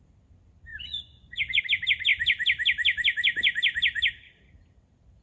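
A songbird singing: a few short introductory notes, then a fast, even trill of repeated down-slurred notes, about six a second, lasting nearly three seconds.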